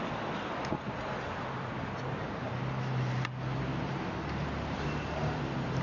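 Street traffic: a steady wash of road noise, with a vehicle's engine droning low from about one and a half seconds in until shortly before the end. Two short sharp clicks stand out, about one and nearly three and a half seconds in.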